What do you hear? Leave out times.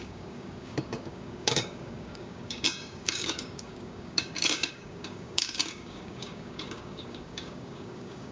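Irregular metallic clinks and taps as steel cap screws are handled and set into the bolt holes of a Suzuki GSX-R brake rotor and an aluminium hub adapter, over a steady faint hum.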